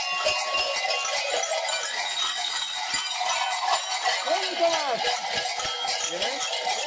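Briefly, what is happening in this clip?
Cowbells carried by people in St. Nicholas Eve devil costumes, clanging continuously in a rapid, dense jangle.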